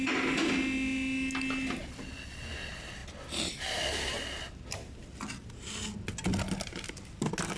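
A small electric motor whirs steadily for about two and a half seconds, then stops: the headlamp's high-beam actuator motor running. Sharp clicks and taps of hand tools on the plastic headlamp housing follow, loudest near the end.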